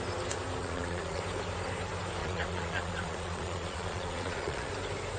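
Frogs calling from a flooded rice paddy as a steady buzzing chorus, over a low steady hum.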